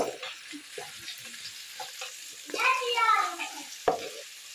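Spatula stirring and scraping sliced onions, ginger and garlic frying in oil in a black wok, over a steady sizzle; the onions have just turned soft. The spatula knocks against the pan, sharply about four seconds in, and a brief wavering pitched sound comes just before that.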